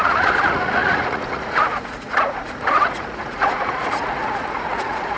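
RC monster truck's motor and gears whining as it drives over rough dirt and grass, the pitch wavering with the throttle. Four short loud bursts come in the middle as it bumps over the ground, and the whine then settles into a steadier tone.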